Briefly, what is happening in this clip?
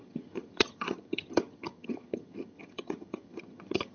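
Close-miked eating: hard, dry clay chunks being bitten and crunched between the teeth, an uneven run of sharp crunches with chewing in between.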